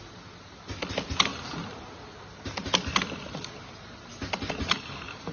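Automatic box labeling machine running: four spells of rapid clicking and clatter, about one every 1.7 seconds as each box passes the labeling head, over a steady machine hum.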